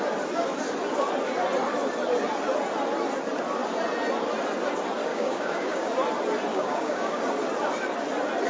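A congregation praying and praising aloud all at once: many voices overlapping in a steady babble, with no single speaker standing out.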